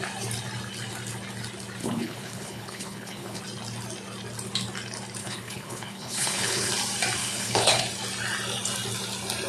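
Batter-coated cauliflower florets deep-frying in hot oil in a kadai: a steady sizzle with scattered crackles, growing louder about six seconds in. The sound cuts out briefly near the end.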